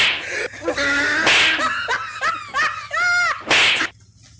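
Three loud, sharp slaps, one at the very start, one about one and a half seconds in and one near the end. A voice yells and cries out between them.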